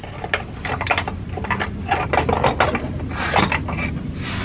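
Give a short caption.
Steel transmission parts of a T5 manual gearbox clinking, tapping and knocking as the gearbox is taken apart by hand.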